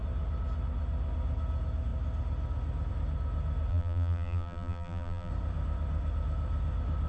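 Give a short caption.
Diesel freight locomotive engine running steadily close by with a deep, even hum, slowly getting louder. A few short clicks sound over it.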